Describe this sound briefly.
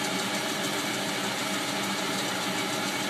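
Promach metal-cutting band saw running steadily as its head lowers, a constant mechanical drone of motor and blade drive with a steady tone through it.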